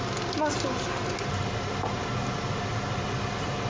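Parmesan being grated on a handheld metal grater: a few short scraping strokes in the first second and a half, then a single sharp knock about two seconds in, over a steady low hum.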